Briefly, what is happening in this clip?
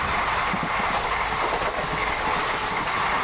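Indian passenger train running, heard from an open coach doorway: a steady rumble and clatter of wheels on rail.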